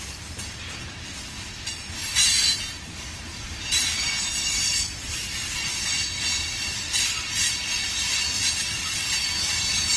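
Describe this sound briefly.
Empty rock hopper cars rolling by, their steel wheels squealing in high shifting tones over a steady low rumble of wheels on rail. The squeal comes from wheel flanges grinding on a curve. A few sharp clanks sound along the way.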